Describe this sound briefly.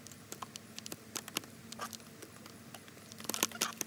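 Chickens pecking cake crumbs from an aluminium foil pan.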